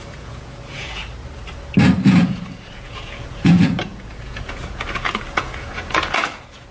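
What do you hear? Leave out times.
Berries and plastic punnets being handled over a stainless steel kitchen sink, with a run of knocks and clatters.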